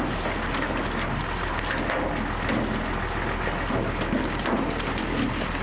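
Water gushing out of a fish-stocking truck's tank and down an aluminium chute into a lake, with catfish sliding down the chute and splashing into the water in a dense, steady rush. A steady low hum runs underneath.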